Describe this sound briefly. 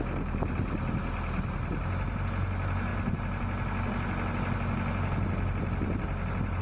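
Atlas 1504M wheeled excavator's diesel engine running steadily while the boom and bucket are worked hydraulically, its low note shifting a little at times as the hydraulics take load.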